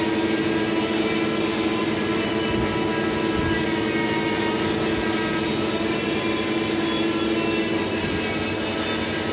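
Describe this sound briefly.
Steady mechanical drone of running machinery.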